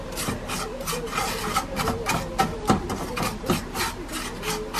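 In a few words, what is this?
scraping utensil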